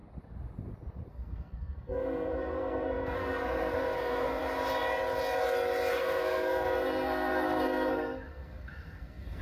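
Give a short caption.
Diesel freight locomotives sounding their multi-note air horn.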